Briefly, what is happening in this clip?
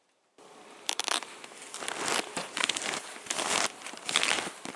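Footsteps crunching through fresh, deep snow at a steady walking pace.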